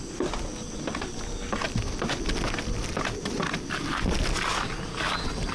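Footsteps walking off a wooden porch, a run of irregular knocks with a heavier thump about four seconds in. A steady high insect drone, crickets, runs behind them.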